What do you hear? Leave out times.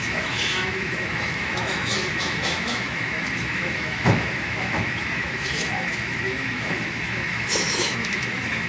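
Metal fork clinking and scraping against a ceramic plate while eating noodles. A few sharp clinks stand out over a steady low room hum.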